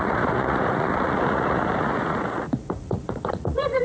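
A hiss-like wash of noise fades slowly and stops about two and a half seconds in. A quick, irregular run of sharp clicks follows, and a high voice starts right at the end.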